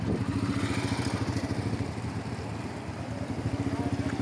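Small motorcycle engine idling close by, a steady rapid putter that eases off slightly in the middle.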